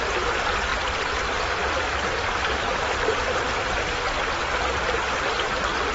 Villmar, Weyer - little creek
little creek near village Weyer